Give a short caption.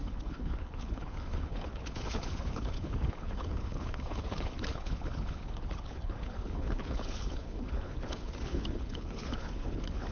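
Wind rushing over a chest-mounted action camera's microphone, mixed with the rattle and knocks of a full-suspension mountain bike descending a rough dirt trail at speed. Tyres run over dirt and roots.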